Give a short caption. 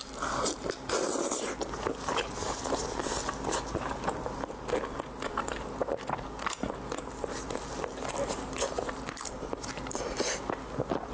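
Close-miked mouth sounds of a person biting into and chewing braised pork belly: a dense, steady run of small wet clicks, smacks and crunches.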